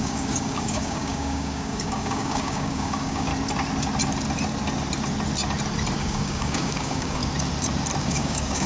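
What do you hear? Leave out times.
Small diesel bulldozer engine running steadily.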